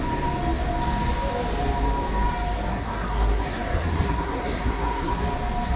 龜山黃昏市場, Taoyuan City - Evening market
Evening market, Traffic sound, ambulance
Taoyuan City, Taiwan